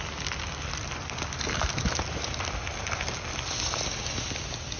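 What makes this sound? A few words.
campfire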